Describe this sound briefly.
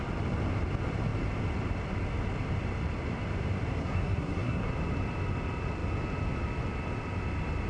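Steady engine drone and rushing wind noise from a vehicle cruising along an open road, with a faint whine that drifts slowly in pitch.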